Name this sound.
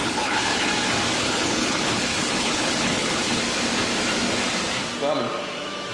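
machinery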